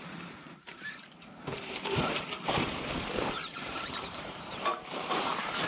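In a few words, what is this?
plastic wrap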